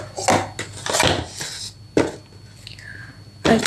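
Plastic makeup compacts and cases being handled and set down on a hard vanity top: several sharp clacks and knocks at uneven intervals, with a quick double knock near the end.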